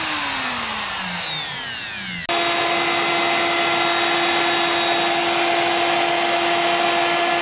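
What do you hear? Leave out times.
Einhell plunge router's motor whining at speed on a wooden cutting board.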